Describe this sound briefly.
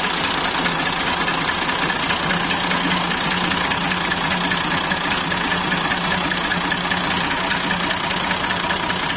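Tractor's diesel engine running steadily on an 80% jatropha biodiesel, 20% fossil diesel blend.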